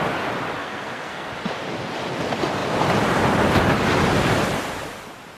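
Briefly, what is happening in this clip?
Ocean surf washing in two slow swells.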